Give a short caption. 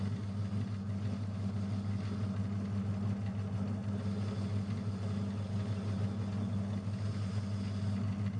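Metalworking lathe running, turning a shaft between centres, with a strong steady hum from its electric motor.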